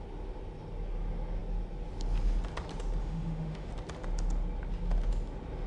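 Typing on a computer keyboard: irregular key clicks that start about one and a half seconds in and come in short runs.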